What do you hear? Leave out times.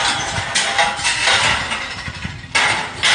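Irregular metallic clanking and rattling of steel scaffolding frames being handled and fitted together, over steady outdoor noise.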